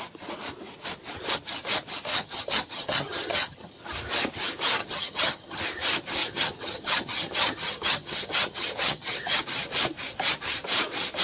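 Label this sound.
handsaw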